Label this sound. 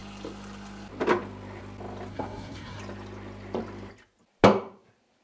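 water tap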